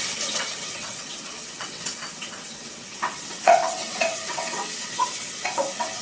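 Chopped onion sizzling as it drops into hot oil in an aluminium pressure cooker, the hiss strongest at first and slowly fading. From about two and a half seconds in, a wooden spatula stirs it, knocking against the pot with short ringing clinks about once or twice a second.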